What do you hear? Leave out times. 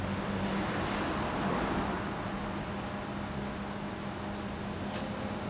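Honda Fusion 250 scooter's single-cylinder four-stroke engine idling steadily through an aftermarket Real Speed exhaust.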